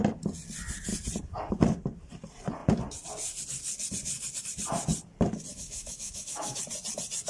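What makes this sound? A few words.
wire brush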